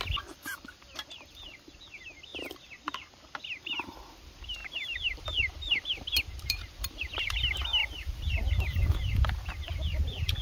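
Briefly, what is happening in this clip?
Chickens calling.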